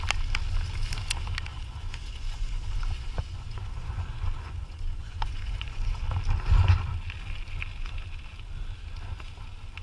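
Dog scooter rolling along a trail: a steady low rumble of the wheels and wind on the microphone, with scattered clicks and rattles from the scooter's frame and fittings.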